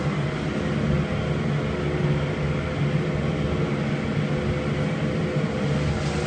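Cata axial bathroom exhaust fan running at steady speed: a constant low hum with a faint steady tone over an airy hiss.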